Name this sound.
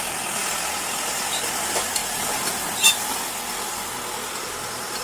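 pile driver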